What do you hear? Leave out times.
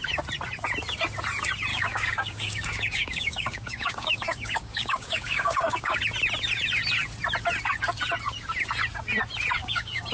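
A flock of white broiler chickens and red hens clucking while pecking at feed, many short calls overlapping in a continuous run.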